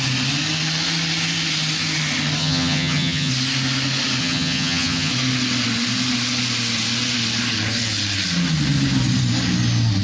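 Modified pulling tractor's engine at full throttle, dragging the weight sled down the track: a loud, steady engine note under a dense roar. Its pitch drops near the end.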